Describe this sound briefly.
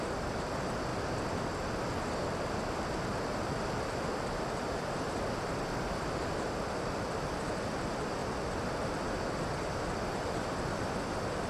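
Steady rush of propeller and airflow noise heard from a camera mounted on a radio-controlled model glider in flight, with a faint high, steady motor whine over it.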